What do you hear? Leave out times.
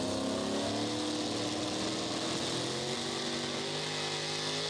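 Supercharged engine of a Chevrolet four-wheel-drive pulling truck at full throttle, dragging the sled down the track.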